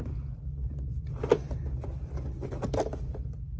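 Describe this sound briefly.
Packaging being handled as a parcel is opened and a boxed camera lifted out.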